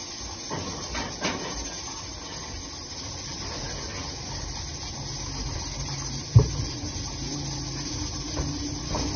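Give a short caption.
Kitchen handling noises over a faint steady hiss: a glass baking dish and jars being moved and set down.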